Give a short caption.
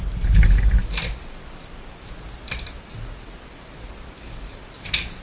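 A plywood panel being shifted and pressed into place by hand.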